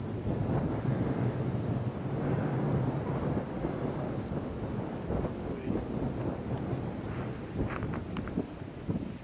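Meadow insects chirping in an even rhythm, about four chirps a second, over a steady high buzz. Rumbling wind noise sits underneath, with a few scattered knocks near the end.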